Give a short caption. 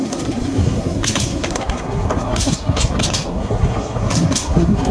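DeWalt pneumatic framing nailer firing nails into wooden roof truss lumber: sharp shots come singly and in quick pairs or clusters, scattered throughout, over a steady mechanical hum.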